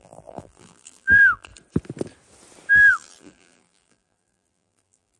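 Two short, loud cow-elk mews about a second and a half apart, each a high whistled note that bends down at the end. Rustling and low knocks come around them.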